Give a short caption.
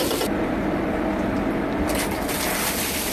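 CNC lathe turning a metal part in its chuck under flood coolant: steady machining noise with a high whine and the hiss of coolant spray.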